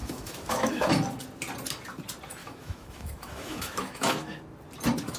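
Heavy homemade cross-country ski-trail groomer being wrestled into place by hand: irregular knocks, thumps and scrapes of its frame, coming every second or so.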